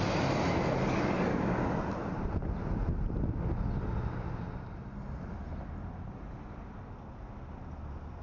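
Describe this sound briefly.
Road traffic passing close by: cars and heavy trucks driving past with engine rumble and tyre noise, swelling and fading in several long pass-bys.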